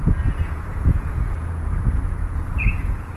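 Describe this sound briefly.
A bird calling.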